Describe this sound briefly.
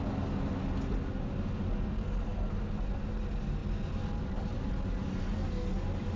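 Caterpillar 320 hydraulic excavator's diesel engine running steadily as the machine works.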